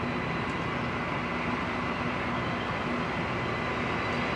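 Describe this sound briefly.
Loram rail grinder train, led by F40PH locomotive RG-417, approaching along the track. It makes a steady running noise with a high steady whine and grows steadily louder as it nears.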